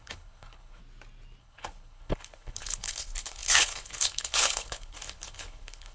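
Foil wrapper of a trading-card pack crinkling as it is torn open, loudest about three to five seconds in, after a few light clicks of cards being handled.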